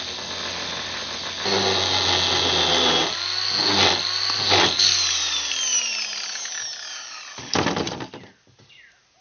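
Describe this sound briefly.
Corded handheld power tool running with a high whine in two spells, each winding down afterwards in a falling pitch. Faint scattered clicks and rustles follow.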